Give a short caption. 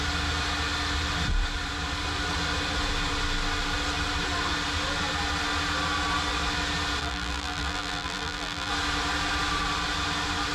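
Self-service car wash vacuum running steadily, a constant drone with a fixed pitch.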